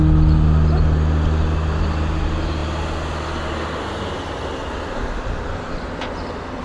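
A motor vehicle passing on the street and driving away, its engine hum and tyre noise fading slowly, with a light click about five and a half seconds in.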